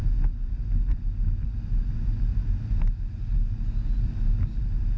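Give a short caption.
A car driving along at speed: a steady low rumble of engine and tyre noise heard inside the cabin, with a few faint clicks.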